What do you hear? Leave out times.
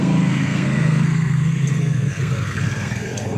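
A motor vehicle passing by.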